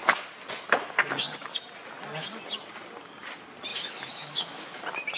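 Infant pig-tailed macaque screaming: three short, high-pitched arching cries, the last the longest. A few sharp clicks come just before the first cry.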